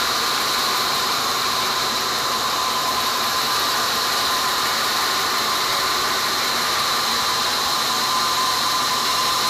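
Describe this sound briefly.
Sawmill band saw cutting lengthwise through a teak log, a loud, steady whine with a high ring.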